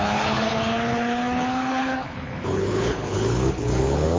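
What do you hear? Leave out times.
Sports car engines under hard acceleration. First one engine pulls with its pitch climbing steadily.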